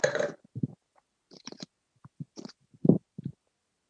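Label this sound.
wine sipping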